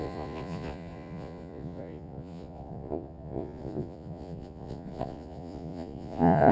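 People talking in the background, with a louder stretch of talk near the end and one sharp click about five seconds in.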